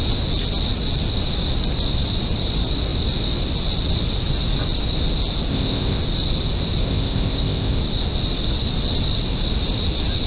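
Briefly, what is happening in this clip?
Crickets chirping in one unbroken high-pitched trill, over a low steady background hiss.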